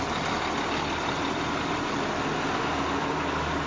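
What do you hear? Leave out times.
Irish Rail Class 29000 diesel multiple unit's underfloor diesel engines idling at the platform.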